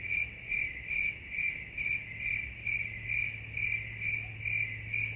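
Cricket chirping steadily in an even rhythm, about two and a half chirps a second.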